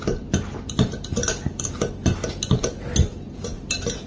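A fork stirring graham cracker crumbs and melted butter in a glass mixing bowl: irregular light clicks and scrapes of the tines against the glass, several a second.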